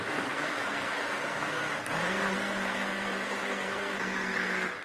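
Personal blender motor running steadily, puréeing boiled pumpkin chunks with their cooking water, then cutting off near the end.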